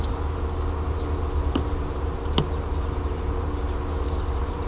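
Steady low hum with a faint buzzing drone held on a few steady tones, and two light clicks a little under a second apart near the middle.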